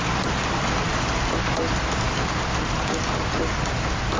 Sound effects > Other
It's raining softly outside and the drops hit the window lightly.